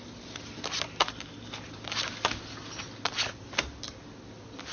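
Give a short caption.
A deck of fortune-telling cards shuffled and handled by hand: irregular soft slaps and clicks of cards against each other.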